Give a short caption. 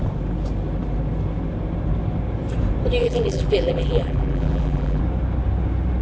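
Car engine and road noise heard from inside the cabin.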